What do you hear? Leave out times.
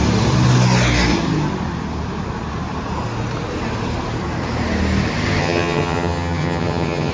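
Road traffic on a busy city street: a steady hum of engines and tyres.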